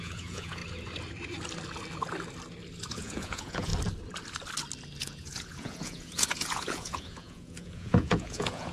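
Scattered knocks and clicks against a fishing kayak with light water sloshing, as a fish is landed and handled; a louder thump comes near the end.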